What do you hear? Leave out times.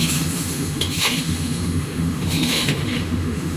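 Spatula stirring a sauced stir-fry in a sizzling pan: repeated short scrapes and clacks of the spatula against the pan, over a steady low hum.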